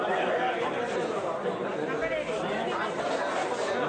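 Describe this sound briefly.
Chatter of many people talking at once, an indistinct crowd babble with no single voice standing out.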